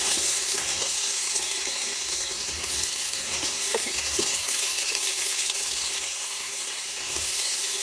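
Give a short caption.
Chopped vegetables sizzling as they go into hot oil in a pressure cooker: a steady frying hiss that starts suddenly, with a few sharp clicks of a spoon against the pot as they are stirred.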